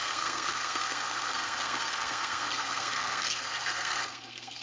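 A homemade Rube Goldberg machine running: a steady mechanical whirring rattle that cuts off suddenly about four seconds in.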